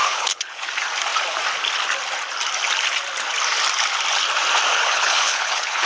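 Sea water washing and gurgling over shoreline rocks: a steady hiss of surf, with a few small clicks.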